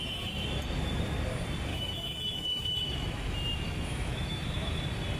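Dense city traffic on a wet road: a steady rumble of engines and tyres, with short high-pitched horn toots now and then.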